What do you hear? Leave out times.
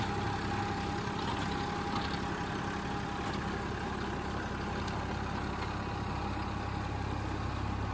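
Massey Ferguson 241 tractor's diesel engine running steadily under load, driving a rotovator through stony soil.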